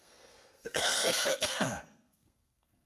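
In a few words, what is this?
laughter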